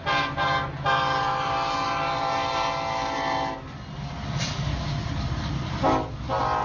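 Diesel freight locomotive's air horn sounding for a road crossing: two short blasts, one long blast of about three seconds, then two more short blasts near the end, over the low rumble of the passing train.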